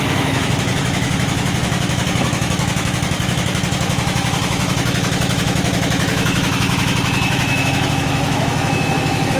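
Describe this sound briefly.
An engine idling steadily.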